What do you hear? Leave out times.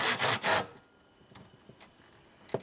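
Cordless ratchet running in short bursts to drive a bolt home.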